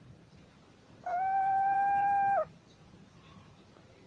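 A small owl giving one steady whistled note, held level for about a second and a half before it stops abruptly.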